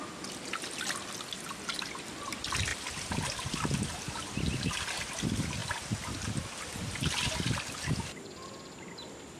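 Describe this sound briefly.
Water splashing, trickling and dripping as a whole raw chicken is washed by hand in a basin of water.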